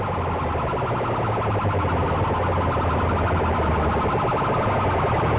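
Stacks of aluminium horn loudspeakers blaring at full volume, a harsh, distorted, midrange-heavy sound with a steady low hum beneath, from two rival rigs played against each other in a sound-box competition.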